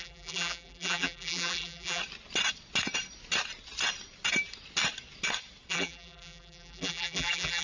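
A digging tool striking and chopping into sandy soil, about two strokes a second, with a short pause about six seconds in before a run of quicker strokes.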